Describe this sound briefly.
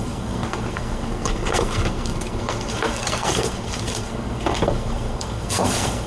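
Trading card pack wrappers being torn open and crinkled, in short, scattered rips and crackles.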